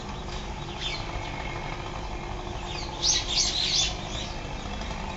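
Songbird calls: a quick run of high chirps about three seconds in, with a few fainter calls before and after, over a faint steady low background noise.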